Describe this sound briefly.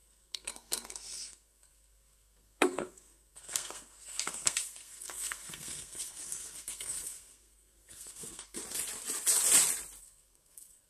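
A metal spoon clinking and scraping against a glass and jars as coffee and sugar are spooned into a glass.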